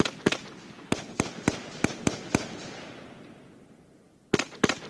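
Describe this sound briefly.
Nico 'Out of Limits' 36-shot 35 mm fireworks cake firing its shots in quick succession: clusters of sharp bursting reports separated by short lulls.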